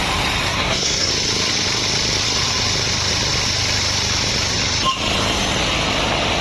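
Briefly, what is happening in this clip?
Sawmill band saw machinery running, a loud steady mechanical drone with a higher whine, changing abruptly in tone a few times.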